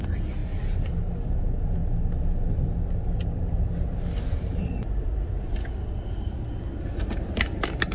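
Steady low rumble of a car's engine and tyres heard from inside the cabin as the car rolls slowly.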